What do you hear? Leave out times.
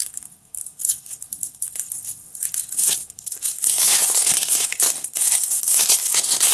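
Clear plastic film crinkling and tearing as it is pulled off a new plastic brush and its container.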